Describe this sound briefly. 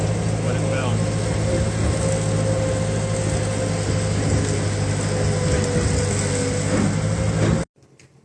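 Small farm tractor engine running steadily, heard up close from the trailer it is towing, with a few knocks along the way.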